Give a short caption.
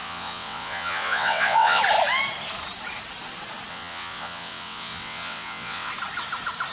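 Forest ambience of birds and insects.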